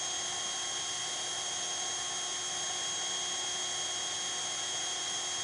Sound effects > Objects / House appliances
Vacuum Cleaner 01
The Rode M5 microphone was placed 12 inches above a small handheld vacuum cleaner, which was turned on and allowed to run for about two minutes. Those sounds were captured using a Zoom H4N multitrack recorder; and soon thereafter normalized using Audacity.